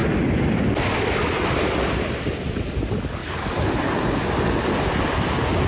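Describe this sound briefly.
Surf washing onto a sandy beach, a steady rushing hiss of waves, with wind buffeting the microphone in low rumbling gusts.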